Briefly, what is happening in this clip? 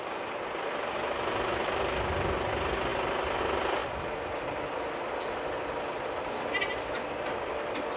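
Truck engine running to drive the hydraulics of a Palfinger truck-mounted loader crane as its boom is worked, a steady mechanical hum.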